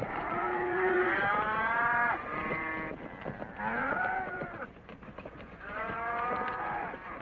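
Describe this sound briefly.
A herd of cattle being driven, mooing over and over, the calls overlapping with hardly a pause. It is heard on a thin old film soundtrack with a low hum beneath.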